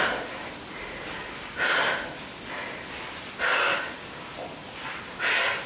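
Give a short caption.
A woman breathing out hard and audibly while doing glute bridges.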